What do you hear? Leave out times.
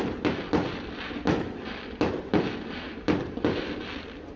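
Fireworks display.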